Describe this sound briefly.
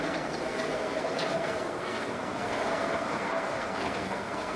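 Heavy rain against a window pane, heard from inside as a steady dense hiss.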